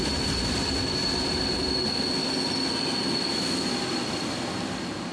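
Flåm Railway train rolling past, with a steady high-pitched wheel squeal over the rolling noise, fading as it goes away.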